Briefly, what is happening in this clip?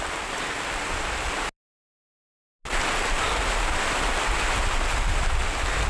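Heavy rain falling on forest foliage, a steady hiss.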